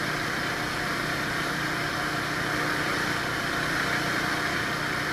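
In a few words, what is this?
pressure washer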